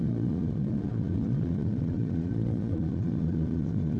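Boeing 737-800 cabin noise heard from a window seat over the wing on approach, flaps extended: a steady low roar of airflow and CFM56 jet engines, with a faint steady high whine.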